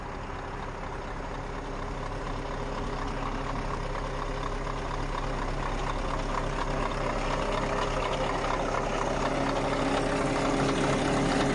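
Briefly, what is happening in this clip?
Scania R520's 16-litre V8 diesel engine idling steadily. It grows louder as the microphone moves in close to the open engine bay.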